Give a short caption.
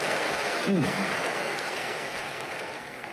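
Large congregation applauding in a big auditorium.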